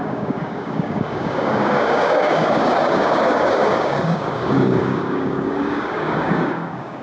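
BMW X5 SUV driving past on a coned handling course: engine and tyre noise swell to their loudest about two and a half seconds in as it comes close, then fade as it pulls away.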